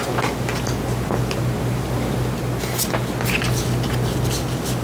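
Pokémon trading cards being handled and slid through by hand: scattered soft clicks and rustles over a faint steady low hum.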